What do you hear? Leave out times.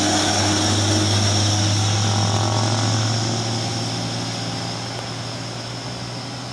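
Heavy diesel truck engine labouring at low revs as the truck climbs a steep bend.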